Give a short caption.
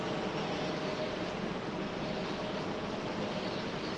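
Steady roar of factory machinery in a truck-engine plant, with a faint hum.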